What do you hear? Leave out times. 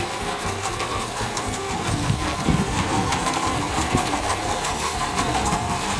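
Belt conveyor running steadily out of a basement dig-out.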